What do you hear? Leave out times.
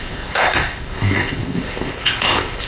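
Metal forks clinking and scraping against plates, with a few sharp clinks, about four louder ones spread through, the last with a short bright ring.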